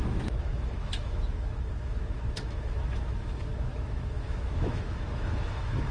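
Sea Ray Sundancer 370 motor yacht's inboard engines running with a steady low rumble, with a few faint clicks over it.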